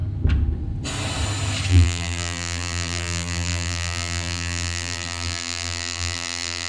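Aerosol can of rust treater spraying through a long extension tube into a body cavity: a steady hiss that starts about half a second in and keeps going.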